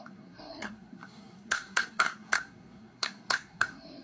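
Plastic stacking cups knocked together in a baby's hands: seven sharp clacks, in a quick run of four a little under two seconds in, then three more about a second later.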